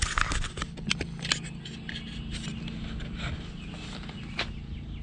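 Footsteps crunching on the gravel ballast beside a railway track, thickest in the first second or so, over a steady low rumble.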